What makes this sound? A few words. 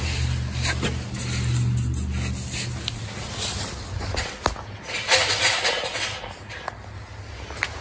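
motor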